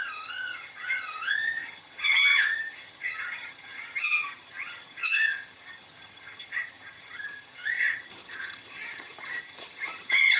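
Dogs whimpering: a run of high, wavering squeaks and whines in short bursts with brief gaps, loudest about two seconds in and again near the end.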